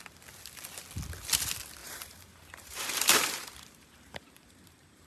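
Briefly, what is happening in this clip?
Footsteps crunching and rustling on dry palm fronds and leaf litter: a few separate steps.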